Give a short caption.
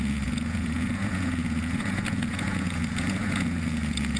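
Polaris snowmobile engine running under way, its pitch rising and falling with the throttle.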